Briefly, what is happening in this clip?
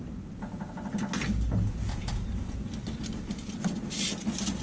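Scattered light clicks, taps and rubbing as old MSD spark plug wires and their boots are worked loose and pulled off the plugs by hand.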